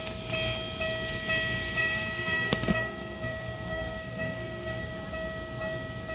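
Railway level-crossing bell ringing steadily, about two or three strikes a second, over the low hum of electric trains standing at the platform. A single sharp knock about three seconds in.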